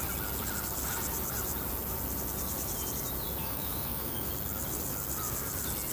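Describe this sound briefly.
Steady buzzing of crickets and other insects in a rural summer field.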